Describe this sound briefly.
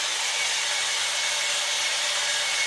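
Sawmill band saw running steadily and ripping a wooden board lengthwise.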